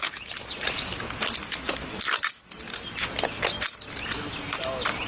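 Metallic clicks and rattles of an M38 rifle being handled as a magazine is loaded: a string of sharp clicks at uneven intervals, several in quick clusters. No shots are fired.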